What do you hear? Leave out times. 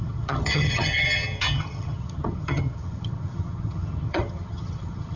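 Hand tools and metal parts clinking and clicking while a front sway bar is fitted under a Honda Civic EF sedan, over a low steady hum.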